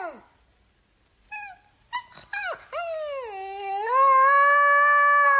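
Black-and-white husky-type puppy howling. A howl trails off with falling pitch; a short yip follows about a second and a half later, then a long, wavering howl from about two and a half seconds in, which falls away at the end.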